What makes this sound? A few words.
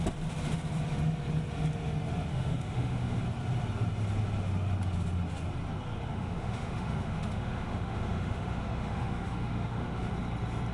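bus engine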